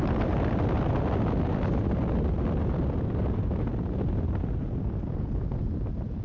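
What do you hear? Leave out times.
Car driving, heard through a GoPro's microphone: wind buffeting the microphone over a steady rumble of road and tyre noise.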